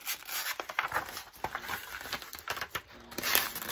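Transfer paper and its plastic film crinkling and rustling in irregular crackles as the cut waste is peeled away from the printed image by hand, weeding the transfer.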